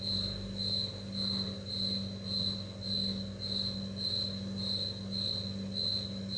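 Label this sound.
cricket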